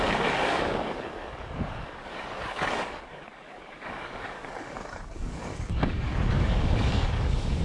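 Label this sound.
skiing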